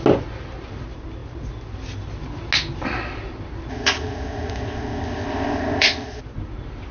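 Hard plastic scraps being snapped into small pieces by hand and with pliers: four sharp cracks a second or two apart, the first the loudest.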